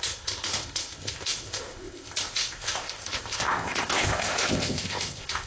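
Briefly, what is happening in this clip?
Tumbler pigeons moving about a loft: an irregular run of light clicks and taps from the birds on the wooden perch boards.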